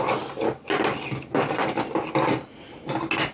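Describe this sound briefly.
Plastic Duplo bricks clattering and clicking against each other and the tabletop as children handle them and press them together, in irregular knocks.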